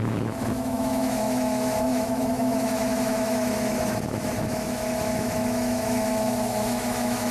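DJI F450 quadcopter's motors and propellers whining steadily in flight, heard from on board, the pitch stepping up just under a second in and then holding.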